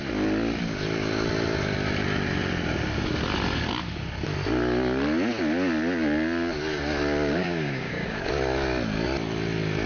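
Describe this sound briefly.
Single-cylinder four-stroke motocross bike being ridden hard.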